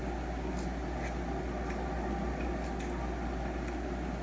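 Steady low hum of room noise, with a few faint clicks.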